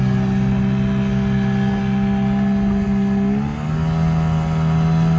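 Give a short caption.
Small boat's outboard motor running under way, its engine speed stepping up and down several times.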